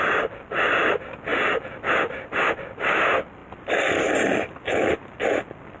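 Ramen noodles being slurped from a mess tin: a quick run of about nine noisy sucking slurps, each under a second long.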